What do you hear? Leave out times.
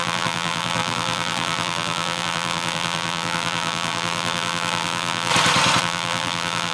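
Small stationary engine running steadily just above idle, set by a turned-up idle screw with the governor off, belt-driving an alternator; it is just ticking away.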